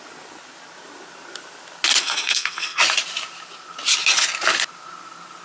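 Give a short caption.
Handling noises of seed-sowing supplies: scattered short rustles and light taps.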